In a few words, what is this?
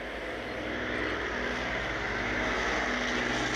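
aircraft engine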